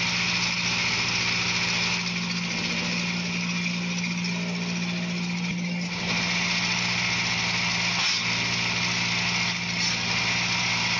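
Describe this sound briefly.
Compact 12 hp wood chipper-shredder running continuously, its engine note steady under the noise of the chipping drum, with branches and fronds being fed in and shredded.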